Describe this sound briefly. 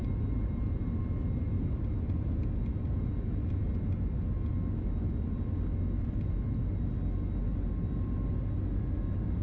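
Airliner jet engine heard from inside the cabin over the wing.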